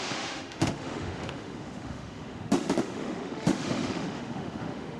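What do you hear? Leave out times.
Aerial fireworks bursting in a rapid, irregular series of sharp bangs and crackles, over a continuous low rumble.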